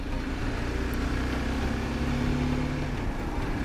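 BMW G310GS single-cylinder motorcycle engine running at a steady, light cruise, with wind and road noise on the microphone.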